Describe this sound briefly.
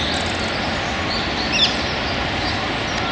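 Outdoor park ambience: a steady low background hum with small birds chirping and calling now and then.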